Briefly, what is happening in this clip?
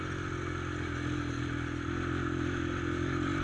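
Sport quad's engine running as it rides along a dirt and gravel trail, its note rising and falling with the throttle.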